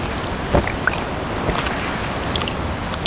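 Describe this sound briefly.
Polar bear chewing and biting at a freshly caught fish: faint, irregular wet smacks and crunches.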